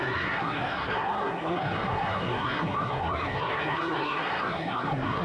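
Emergency-vehicle siren in a fast yelp, rising and falling about three times a second. A second siren sounds higher in pitch.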